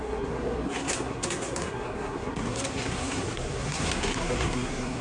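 A large knife slicing through a whole roast porchetta, its crisp skin giving sharp crackles and clicks, then the paper rustling as the slices are gathered onto it near the end. A steady low hum runs underneath.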